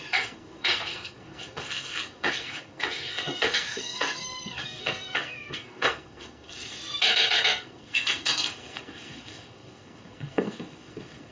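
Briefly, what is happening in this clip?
Several kittens meowing over and over, hungry and demanding to be fed. Sharp clicks and clinks of dishes and cutlery are mixed in.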